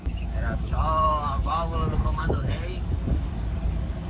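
Truck engine and road noise heard inside the cab while driving: a steady low rumble that gets louder just after the start.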